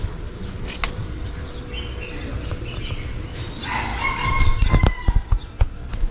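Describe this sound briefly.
Birds chirping over and over in short high calls.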